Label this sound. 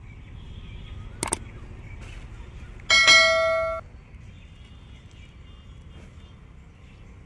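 bell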